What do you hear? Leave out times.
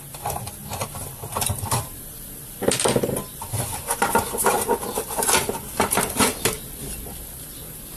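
A screwdriver prying at a thin sheet-metal electrical box and the loosened cover and box clanking and scraping as they are handled, in irregular metallic clicks and clatters.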